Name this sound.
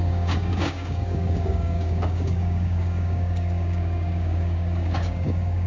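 skid-steer loader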